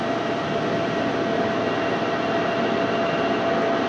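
ARTAS robotic hair-transplant system's arm moving into its center position, a steady, even mechanical hum with a faint steady whine.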